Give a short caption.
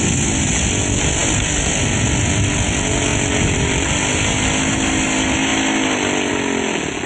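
Engine of a radio-controlled Percival Provost scale model running as the model taxis, its pitch wavering with the throttle.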